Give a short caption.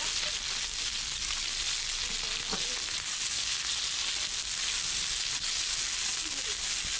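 Meat sizzling as it fries: a steady frying hiss with a few small crackles.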